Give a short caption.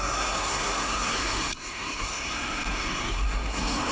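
125cc two-stroke Junior Max kart engine racing at full throttle, its pitch repeatedly climbing on acceleration and dropping off when lifting and braking for corners.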